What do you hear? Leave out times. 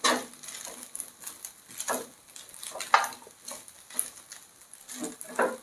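Kitchen tongs tossing and stirring spaghetti in a frying pan.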